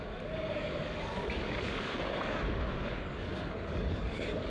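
Ice skates gliding and scraping on the rink, heard through a helmet-mounted camera's microphone with wind rushing past as the wearer skates.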